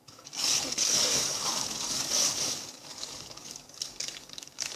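Paper and plastic crinkling and rustling as a handmade paper squishy is handled and worked. The rustling is thick at first, then thins to scattered crackles.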